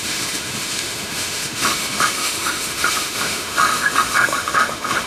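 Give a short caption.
Zucchini sizzling in a steel frying pan over a wood fire. A metal utensil stirs and scrapes against the pan in two spells of quick, even strokes.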